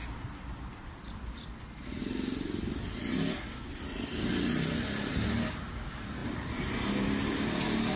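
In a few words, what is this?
traffic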